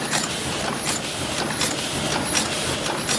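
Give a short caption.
Paper cup forming machine running at about 80 cups a minute: a steady, dense mechanical clatter of rapid, rhythmic clicks and clacks over a continuous running noise.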